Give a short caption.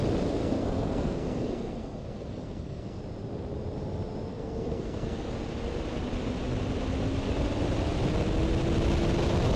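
Heavy wind rush over a helmet-mounted camera on a Honda CBR600 motorcycle at road speed. Underneath, the inline-four engine rises in pitch several times as it pulls through the gears.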